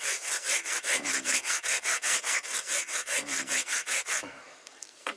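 Hand pruning saw cutting through a green Korean ash branch in fast, even back-and-forth strokes, which stop about four and a half seconds in.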